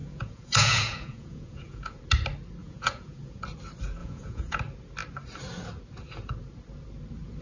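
Small plastic Kinder toy crocodile being handled and snapped together on a wooden cutting board: scattered light plastic clicks and taps, with one sharper click about half a second in.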